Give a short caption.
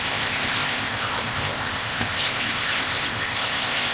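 Sliced pork and onion frying in oil in a frying pan, a steady sizzling hiss that grows slightly louder.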